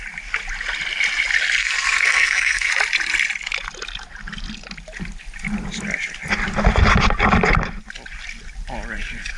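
Shallow water sloshing and splashing as a bait net is swept back and forth through grass and muck on the bottom, then lifted out. A louder burst of splashing with low knocks comes about seven seconds in.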